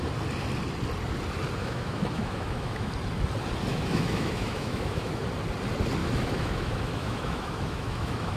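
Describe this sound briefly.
Steady wash of small waves lapping at the water's edge, with wind buffeting the microphone.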